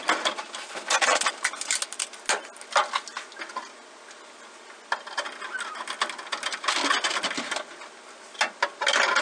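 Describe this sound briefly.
Clicks, taps and rattles of hands working on wiring and parts inside a gas furnace cabinet.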